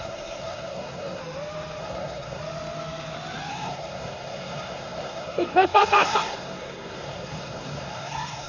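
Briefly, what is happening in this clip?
Whine of the small electric motors and propellers of an FPV quadcopter and a radio-controlled plane in flight, its pitch wandering up and down with throttle.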